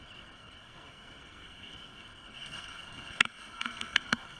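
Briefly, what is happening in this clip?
Steady rush of water sheeting down a smooth rock slide into the pool.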